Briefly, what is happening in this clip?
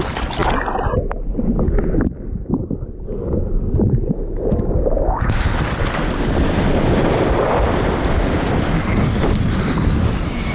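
Water rushing and splashing around a surfboard riding a breaking wave, with wind buffeting the microphone.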